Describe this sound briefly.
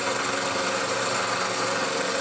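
Milling machine spindle and power feed running with a steady hum.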